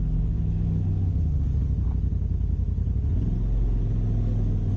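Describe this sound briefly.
Side-by-side UTV engine heard from the cab, pitch rising and falling repeatedly as the throttle is worked over a rocky, rutted trail.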